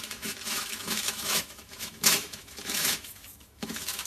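Wrapping paper crinkling and tearing as a wrapped gift box is opened by hand: a run of irregular rustles with a louder burst about two seconds in.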